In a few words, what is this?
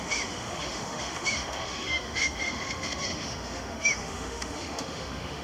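water bird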